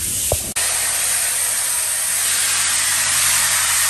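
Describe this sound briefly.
Pole sander rubbing back and forth over a drywall ceiling in irregular strokes.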